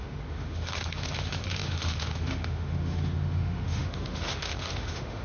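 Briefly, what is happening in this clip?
A bag of hot Cheetos crinkling as a hand reaches in, and crunchy chewing, in a few short crackly spells over a steady low hum.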